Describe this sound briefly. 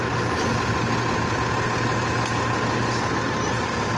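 Automated side-loader garbage truck's diesel engine running.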